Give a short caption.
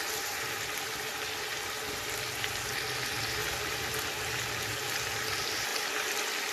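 Chicken pieces searing in hot oil in a large aluminium pot, a steady sizzle, with a metal ladle stirring them.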